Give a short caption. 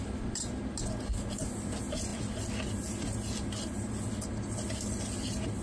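A spoon stirring a gritty dry rub of brown sugar and spices around a stainless steel mixing bowl.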